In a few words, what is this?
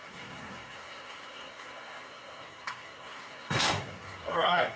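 ratchet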